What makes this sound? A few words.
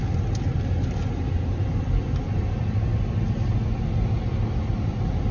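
car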